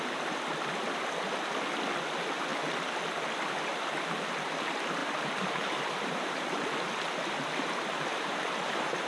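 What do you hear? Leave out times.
Shallow, clear river flowing over a stony bed: a steady rush of water.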